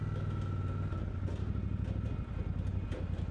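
Motorcycle engine running at low revs, steady for about a second and a half, then pulsing more unevenly.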